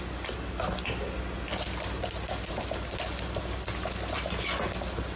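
Thick spinach sauce for palak paneer simmering in a frying pan: irregular small pops and spatters as it bubbles, with a spatula stirring through it, over a low steady hum.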